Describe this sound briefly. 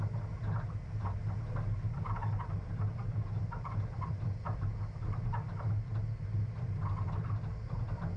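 A vehicle driving along a gravel dirt road: a steady low engine drone with constant irregular rattling and crunching from the stony surface.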